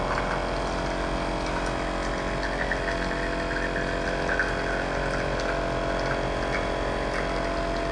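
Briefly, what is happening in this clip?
IMONS Mini capsule espresso maker brewing a shot: two short beeps as it is started.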